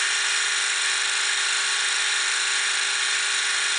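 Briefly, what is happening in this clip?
Multitech 800 Plus lathe running with a boring head cutting the cylinder seat of a scooter crankcase, played back sped up: a steady, high-pitched machine whine with hiss.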